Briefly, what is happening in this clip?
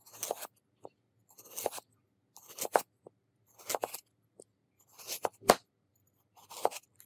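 A vegetable peeler scraping the skin off a raw potato in many quick short strokes.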